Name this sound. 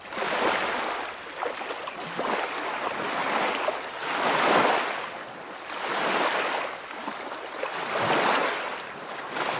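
waves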